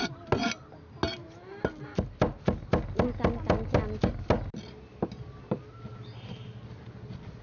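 Cleaver chopping garlic on a wooden chopping block: a fast, steady run of knocks, about four a second, that stops about four seconds in, followed by a couple of single knocks.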